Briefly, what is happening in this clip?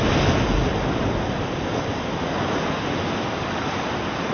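North Sea waves breaking and washing over large boulders, a continuous roar of surf.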